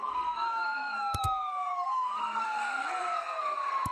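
Emergency-vehicle sirens of a fire-engine convoy wailing together, at least two out of step with each other, each rising quickly and falling slowly over about two seconds. Two short clicks break in, about one and a half seconds in and again near the end.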